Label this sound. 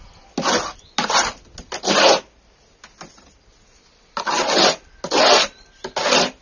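trowel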